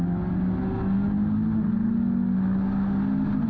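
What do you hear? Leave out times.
Hornets-class four-cylinder race car engine running hard and loud, its pitch slowly climbing and dipping as the car speeds up and lifts around the oval.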